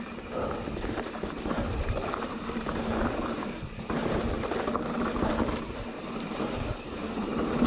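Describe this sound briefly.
YT Jeffsy full-suspension mountain bike riding down a dry, hard-packed dirt trail: knobby tyres rolling and scrabbling over dirt and bumps, with the bike rattling and knocking throughout.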